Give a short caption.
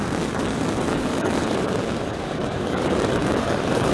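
Onboard audio of a small radio-controlled plane in flight: a steady rush of wind over the airframe and microphone mixed with the propeller.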